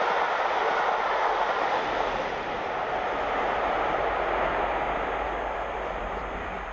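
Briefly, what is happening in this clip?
Passenger coaches of a train passing at speed, a steady rush of wheels on rail and air.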